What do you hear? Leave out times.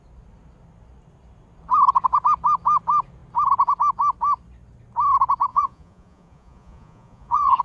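Zebra dove calling.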